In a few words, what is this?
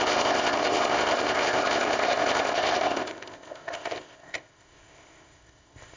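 sewing machine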